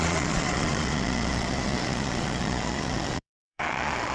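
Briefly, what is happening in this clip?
Diesel city buses running and pulling away from stops, engines rising in pitch as they accelerate, with a short air-brake hiss. The sound breaks off in several brief silences where separate recordings are cut together.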